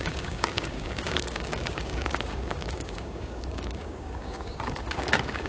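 Irregular light clicks and taps of ibex hooves and small stones on rock, scattered through a faint steady outdoor background, with a few louder taps near the end.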